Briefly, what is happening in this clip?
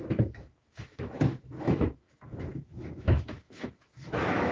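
Furniture knocks and clunks as a transforming chest of drawers is worked.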